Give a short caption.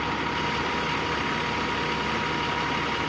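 A Peterbilt 357 crane truck's 15-litre six-cylinder diesel idling steadily, with a thin, steady high whine over the engine.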